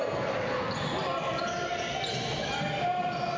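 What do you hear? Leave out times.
Basketball being dribbled on a hardwood gym floor during a game, with players' and spectators' voices calling out, all echoing in a large gymnasium.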